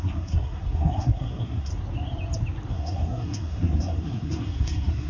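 Birds calling outdoors: a short high chirp repeated about twice a second, with four short lower calls in the middle, over a steady low rumble.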